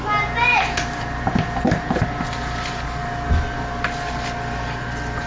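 Light knocks and taps from a plastic container being handled over a silicone soap mold while the last soap batter goes in, mostly in the first couple of seconds with one more a little past the middle. A faint steady tone runs underneath from about half a second in.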